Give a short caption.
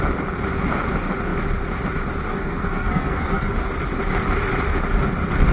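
Wind rushing over a rider-mounted camera on a moving motorcycle, with the Yamaha MT-09's three-cylinder engine running steadily underneath.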